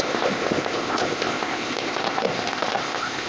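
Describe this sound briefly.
Heavy rain falling: a steady hiss with many irregular sharp drop ticks close by.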